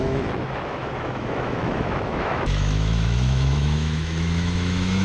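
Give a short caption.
MV Agusta F3's inline-three engine accelerating hard through the gears, its note rising with the revs and dropping back at each upshift, several times over.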